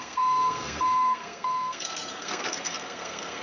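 Flatbed tow truck's warning beeper sounding four even single-pitch beeps, about one every half second or so, which stop a little past one and a half seconds in, leaving a steady street noise.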